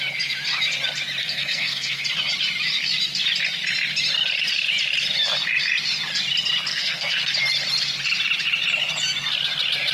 Zielonka Forest, Poland - Frog alarm - Trojanka Springs
early morning, peat-bog at Trojanka Springs; frogs get alarmed by an intruder and become really noisy; recorded with PCM-D100 and Clippy EM272 Stereo Microphones
powiat poznański, województwo wielkopolskie, Polska, 22 May 2021, 05:40